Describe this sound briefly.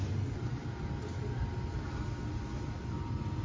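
Steady low rumble of background machinery.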